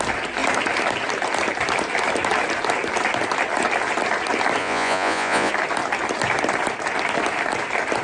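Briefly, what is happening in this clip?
Audience applauding: many hands clapping in a steady, unbroken patter.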